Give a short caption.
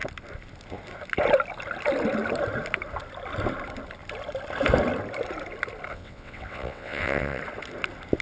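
Muffled underwater sound picked up through a GoPro's waterproof housing: water swirling and gurgling, with irregular surges and scattered small clicks.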